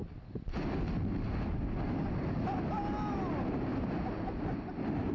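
Volcanic eruption: a sudden blast just under a second in, then loud, continuous rumbling noise of the vent throwing out lava and rock.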